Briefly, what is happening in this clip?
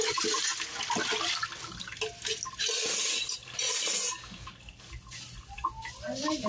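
Water running and splashing into a stainless steel bowl as dishes are washed by hand.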